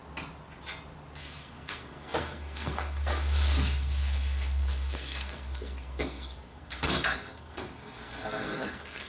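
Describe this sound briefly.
Handling of a folding wagon's metal frame and fittings: scattered light clicks and knocks.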